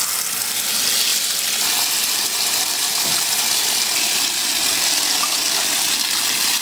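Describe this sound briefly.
Kitchen tap running, the stream splashing onto lemons in a stainless steel colander in the sink.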